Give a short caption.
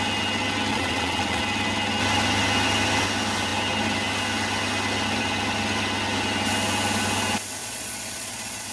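Milling machine running.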